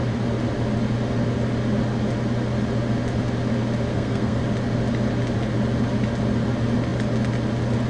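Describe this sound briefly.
Eastwood TIG 200 welder running a DC TIG arc at 60 amps on stainless steel sheet: a steady electrical hum with a hiss over it while the seam is welded out.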